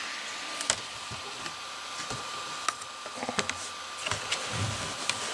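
Scattered light clicks and a few dull knocks from objects being handled and set down on a tabletop, over a faint steady high-pitched hum.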